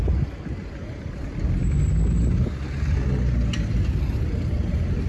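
Street traffic: a car's engine rumbling past close by, loudest about two seconds in.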